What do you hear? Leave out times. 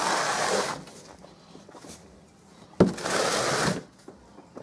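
Cardboard scraping and rustling as the flaps of a large shipping box are handled, in three loud bursts.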